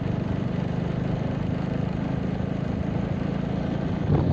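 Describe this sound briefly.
Motorcycle engine running at a steady cruising speed, with road and wind noise.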